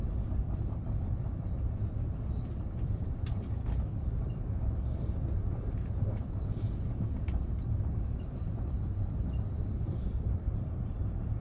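Sapsan (Siemens Velaro RUS) high-speed electric train running at speed, heard inside the passenger car as a steady low rumble, with a few faint clicks.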